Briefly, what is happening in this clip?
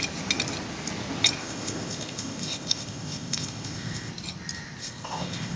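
A steel scissor jack being cranked up by hand under an auto rickshaw.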